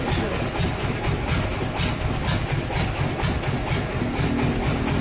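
An engine running steadily, a low chugging pulse with sharp ticks about twice a second; a faint steady hum joins in near the end.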